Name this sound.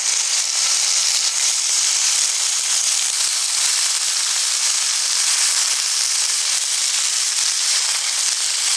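frying meat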